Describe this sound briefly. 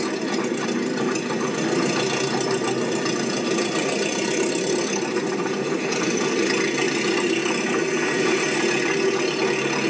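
Steady mechanical running noise, engine-like, with some rattle, holding an even level without letting up.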